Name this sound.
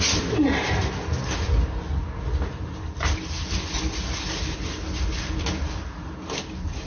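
scissors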